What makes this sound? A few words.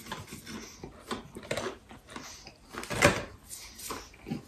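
chewing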